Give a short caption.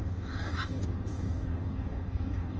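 Bird calls.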